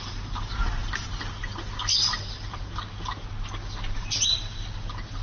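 Small dog lapping water from a collapsible travel bowl: soft, quick, irregular wet clicks and laps. A few short high chirps stand out about two and four and a half seconds in.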